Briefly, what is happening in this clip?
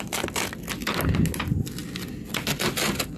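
Irregular crinkling, rustling and tearing noises with scattered sharp clicks, coming in uneven bursts: adhesive tape being torn and pulled loose by hand.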